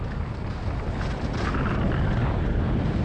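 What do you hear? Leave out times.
Wind rushing over a GoPro's microphone as a skier runs straight down a groomed piste at 20–30 mph, mixed with the hiss and scrape of skis on the snow.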